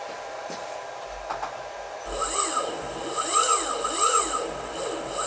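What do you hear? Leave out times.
Newly fitted water-cooled CNC milling spindle switched on for a brief dry test run.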